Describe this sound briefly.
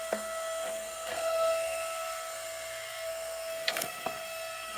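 Split-Fire 1165 electric log splitter's motor running with a steady whine while its ram pushes hickory chunks against the wedge.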